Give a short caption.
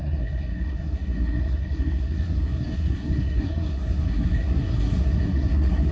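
Diesel locomotives of a freight train approaching and passing close by.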